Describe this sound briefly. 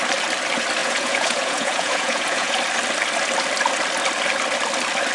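Mountain creek running, a steady even rush and trickle of flowing water.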